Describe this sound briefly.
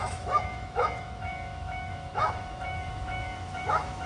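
JNR Class EF58 electric locomotive standing at a platform with its equipment running.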